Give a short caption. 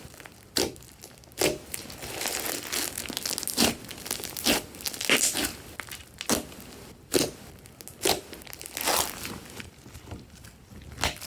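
Hands squishing, pressing and folding glossy slime studded with small foam beads: irregular wet clicks, pops and crackles as the slime is squeezed and stretched.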